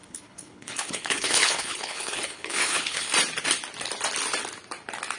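Clear plastic packet crinkling and rustling as it is handled, with many small clicks, starting about half a second in.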